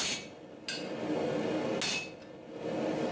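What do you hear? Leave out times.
Hammer blows on a handled punch driving the eye into a red-hot steel hammer head on the anvil.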